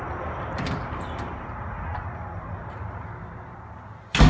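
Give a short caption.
A steady rumbling noise fades.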